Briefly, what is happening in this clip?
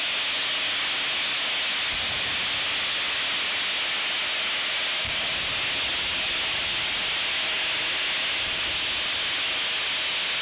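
Jet turbine engine mounted in a minivan running, loud and steady with a faint held tone.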